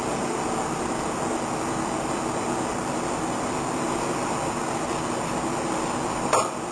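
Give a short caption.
Steady background machine hum holding several faint steady tones at an even level.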